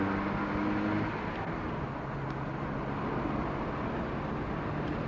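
Road and engine noise heard from inside a moving car. A steady car horn is held at the start and cuts off about a second in.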